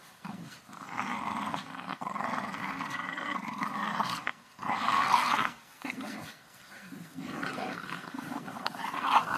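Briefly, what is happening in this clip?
Young Staffordshire bull terriers play-growling in repeated rough bouts while tugging on a rope toy.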